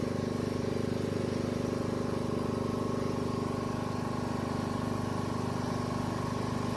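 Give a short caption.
Castle Garden ride-on lawn mower's engine running steadily.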